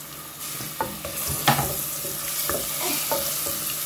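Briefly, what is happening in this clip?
Onions and garlic-ginger paste frying in oil in a metal saucepan.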